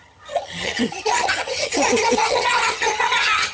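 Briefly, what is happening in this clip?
People laughing.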